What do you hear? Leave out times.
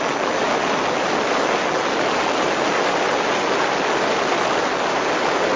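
MFD Crosswind Nimbus Pro RC plane in flight, its electric motors and propellers running under a steady rush of wind over the camera's microphone, with a faint high whine.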